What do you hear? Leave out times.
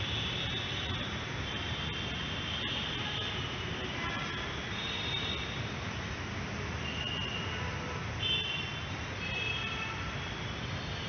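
Steady road-traffic rumble from a busy junction, with vehicle horns sounding now and then as short held tones.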